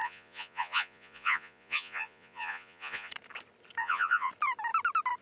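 Fast-forwarded audio of the iPod case packaging being opened: a rapid run of high-pitched chirps and squeaks mixed with handling clicks, growing busier about two-thirds of the way in.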